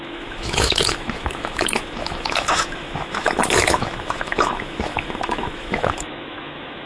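A man drinking beer from a glass in big gulps, about six swallows at irregular intervals of roughly a second.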